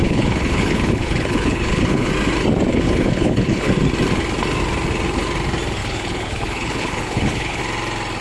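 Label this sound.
motorcycle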